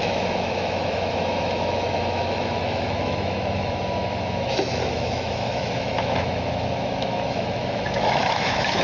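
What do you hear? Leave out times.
Demolition excavator's diesel engine running steadily.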